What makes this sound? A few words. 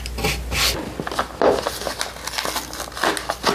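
paintbrush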